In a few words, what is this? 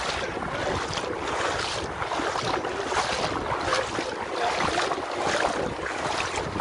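water splashing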